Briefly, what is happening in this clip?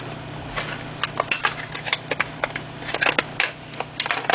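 Red plastic Raspberry Pi clamshell case being handled and pulled apart into its two halves: irregular sharp plastic clicks and scrapes.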